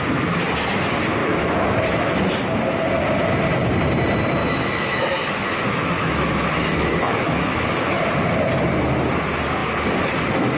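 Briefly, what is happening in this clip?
Log-handling machinery on a veneer peeling line running: a steady rattling mechanical noise from logs travelling on chain conveyors and through a roller log debarker, with a faint whine on top.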